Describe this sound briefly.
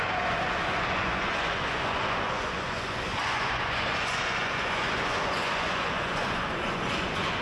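Ice hockey play in a large indoor rink: skate blades scraping and cutting the ice, with sudden knocks and thuds of stick, puck and boards.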